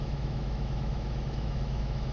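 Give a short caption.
Truck engine heard from inside the cab, running steadily with a low hum.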